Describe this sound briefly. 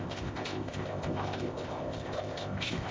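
Steam train of the K 92 locomotive under way: a steady rattle of wheels, running gear and couplings on the track, full of small close-set knocks.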